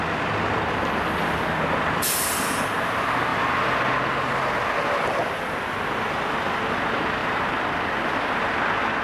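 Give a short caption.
Steady city traffic noise.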